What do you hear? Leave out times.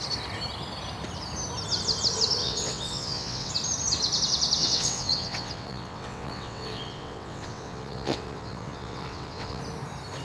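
Songbirds singing in a morning chorus.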